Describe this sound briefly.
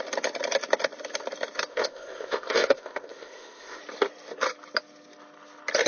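Dishes being washed by hand in a kitchen sink: irregular clinks and knocks of dishes and utensils against each other and the sink, over running tap water.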